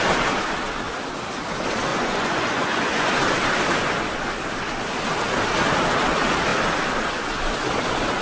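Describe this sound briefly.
Ocean surf breaking and washing up on a sandy beach.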